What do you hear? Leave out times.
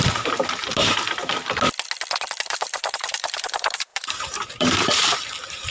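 A dao (heavy chopping knife) hacking through a fallen tree branch: a series of sharp chopping strikes.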